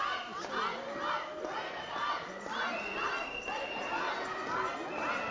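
Dense crowd of women protesters shouting and cheering, many high voices overlapping. A high steady note sounds twice in the second half, about a second each time.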